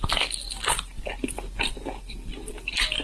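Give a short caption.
A person eating close to the microphone: biting and chewing soft, fatty meat, with many quick wet mouth clicks and three longer, louder noisy bursts.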